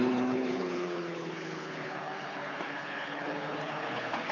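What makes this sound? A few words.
race car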